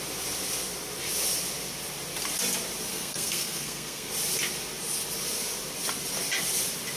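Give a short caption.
A steady low hum with hiss, broken by a few short sharp clicks and knocks.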